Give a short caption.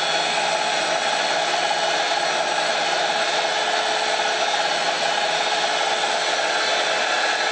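Electric drill running steadily as the drive of a homemade cue lathe, spinning the shaft while a carpet-knife blade trims a newly glued leather cue tip.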